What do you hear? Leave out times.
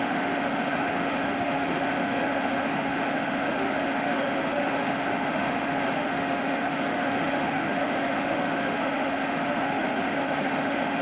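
U43102 piston air compressor, driven by a 3 kW 220 V electric motor, running steadily as it pumps up its receiver tank, the pressure still building toward cut-out.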